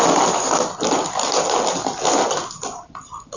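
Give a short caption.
Potato chips being eaten.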